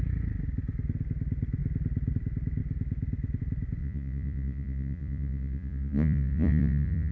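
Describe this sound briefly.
A 2009 Kawasaki KX250F's four-stroke single-cylinder engine idling, with a few sharp clicks.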